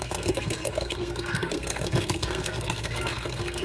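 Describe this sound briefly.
Water pouring in a steady stream from an aluminium beer can into a slow cooker's metal pot, splashing into the beer already in it.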